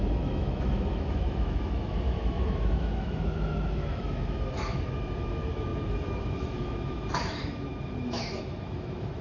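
Barcelona Metro Line 10 train heard from inside the car as it slows into a station: a steady rumble with a thin motor whine that slowly falls in pitch. Three sharp clacks come in the second half, the middle one the loudest.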